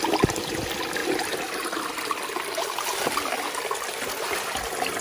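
Shallow forest stream trickling steadily, with a few light knocks about half a second in.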